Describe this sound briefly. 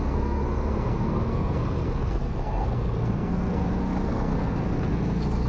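Sodi RT8 rental kart's engine running hard, from a camera mounted on the kart itself.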